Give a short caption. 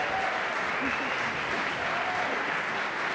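Audience applauding a men's barbershop chorus.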